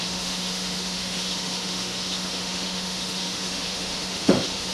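Onions sautéing in a pan, a steady sizzle over a low steady hum, with a single short knock about four and a half seconds in.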